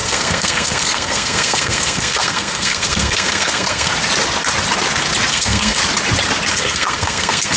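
A group of piglets feeding on vegetable scraps: many small wet crunching and chomping clicks with snuffling, and a few short low grunts about a third of the way in, around two-thirds, and near the end.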